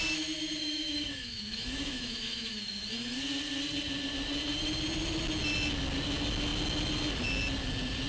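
Onboard audio of an FPV model aircraft's electric motor and propeller: a loud buzzing drone whose pitch sags about one and a half seconds in and climbs back as the throttle changes, with a thin high whine above it and air rushing over the microphone.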